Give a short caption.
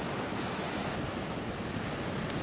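Ocean surf breaking on a sandy beach: a steady, unbroken wash of waves.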